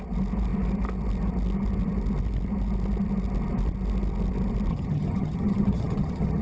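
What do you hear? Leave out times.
Loud, steady wind rush buffeting the microphone of a handlebar-mounted camera on a road bike riding at race speed, with a low road rumble underneath.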